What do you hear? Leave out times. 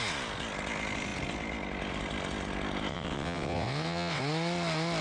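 Two-stroke chainsaw cutting dead, dry oak in several bursts. Its engine note sags as the chain bites into the wood and climbs back as it frees.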